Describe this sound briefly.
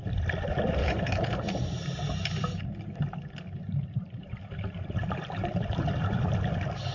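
Underwater sound on a scuba dive.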